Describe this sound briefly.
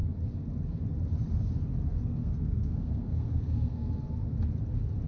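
Inside the cabin of a 2022 Toyota Avanza 1.3 CVT on the move: steady low road and engine rumble.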